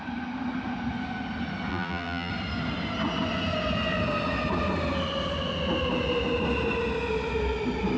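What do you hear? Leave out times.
Warsaw Metro train pulling into an underground station and braking to a stop. The whine of its electric traction motors falls steadily in pitch, in several tones at once, over the noise of the wheels on the rails.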